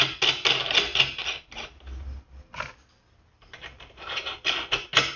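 Metal bolts, nuts and washers clinking and rattling as they are handled on a steel plate: quick irregular clicks in two bunches, with a quieter pause around the middle.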